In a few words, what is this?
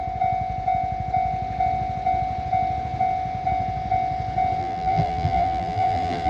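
level crossing bell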